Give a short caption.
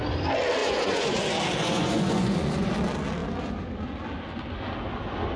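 Roar of an F-35 Lightning II's single F135 afterburning turbofan as the jet flies past.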